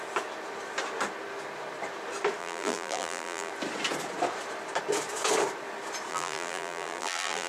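Crinkling and rustling of a thin clear plastic bag around model kit sprues as it is handled to be cut open, with scattered light clicks and one louder crackle near the end.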